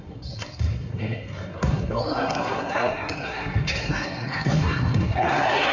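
A volleyball rally on a hardwood gym court: a string of sharp smacks of the ball being served and hit, with dull thuds of ball and feet on the floor. Players and spectators shout, louder near the end as the point plays out.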